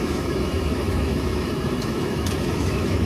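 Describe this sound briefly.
Steady low rumble with occasional light clicks and scrapes of a steel ladle stirring sauce in a metal kadai.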